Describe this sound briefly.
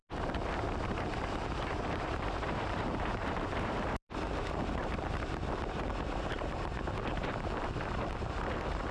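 Royal Enfield motorcycle on the road, heard from a chest-mounted camera.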